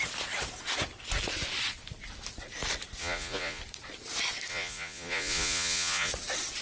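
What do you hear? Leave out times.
A dog panting and moving about.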